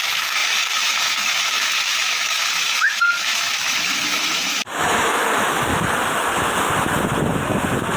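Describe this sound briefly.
Heavy rain pouring steadily onto paving.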